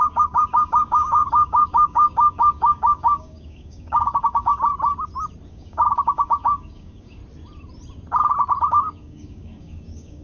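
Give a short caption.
Zebra dove (perkutut) singing.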